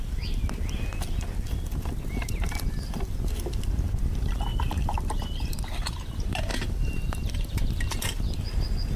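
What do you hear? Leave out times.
Wood campfire crackling, with scattered pops and clicks, and the occasional clink of a small metal cook pot and its lid being handled, over a steady low rumble.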